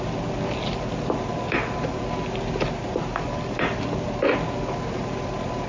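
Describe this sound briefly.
Hands pulling apart and shredding a rotisserie chicken on a cutting board: faint, scattered soft taps and squishes as meat is torn from the bones, about eight in all, over a faint steady hum.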